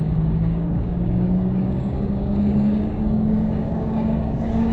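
Jeep on snow tracks driving along, heard from inside the cab: the engine runs under a steady low rumble. Its pitch climbs over the first couple of seconds and then holds steady.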